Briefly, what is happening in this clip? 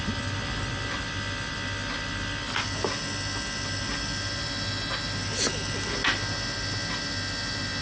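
Polaroid Z2300 instant camera's built-in ZINK printer running while it prints a photo: a steady electric hum and whine from the print mechanism, broken by a couple of short clicks.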